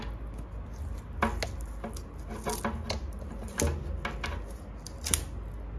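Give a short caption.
Hands handling electrical cable and braided metal wire on a wooden tabletop: scattered taps and clicks.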